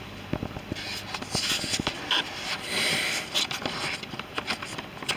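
Phone handling noise: fingers shifting and rubbing on the phone as it is moved, with scattered light clicks and a few short scratchy rustles.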